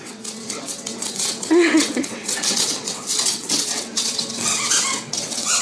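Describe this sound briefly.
A chihuahua puppy gives a few short barks and yaps while playing with a toy ball on a hardwood floor.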